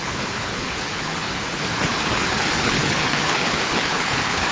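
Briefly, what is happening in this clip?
Heavy tropical downpour with floodwater running through a street, a dense steady hiss.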